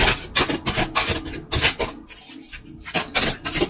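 A deck of tarot cards being shuffled by hand: a quick run of crisp flicking and rubbing card sounds, a short pause past the middle, then more shuffling.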